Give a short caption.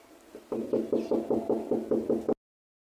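Knuckles rapping quickly on a wooden door.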